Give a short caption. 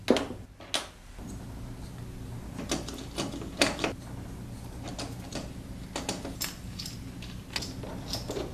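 Small clicks and clatters of hands assembling a 3D-printed plastic RC car chassis: a hex driver turning small screws and plastic parts being handled and set down on the cutting mat.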